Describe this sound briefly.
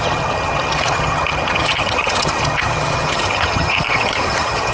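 Footsteps on pavement among scattered clicks, with a few short high trills now and then.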